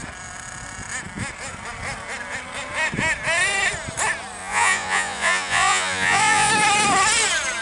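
Thunder Tiger MTA4 RC monster truck's S28 4.6 cc two-stroke nitro engine revving in bursts as the truck is driven: a high-pitched buzz that climbs and drops with the throttle. The longest and loudest run of throttle comes about five and a half to seven seconds in.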